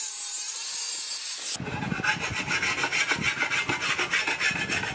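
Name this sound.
angle grinder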